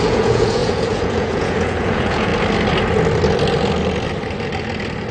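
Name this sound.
rumble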